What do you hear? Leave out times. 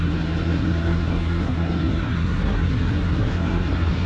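Motorcycle engine running on the move, with steady wind and road noise.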